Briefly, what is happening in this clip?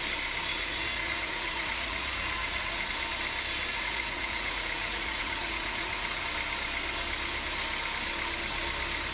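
Large band sawmill running steadily as its carriage feeds a huge log through the band saw blade.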